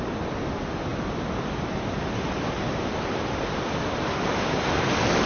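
Ocean surf: a steady wash of waves that swells to a peak about five seconds in, then eases off.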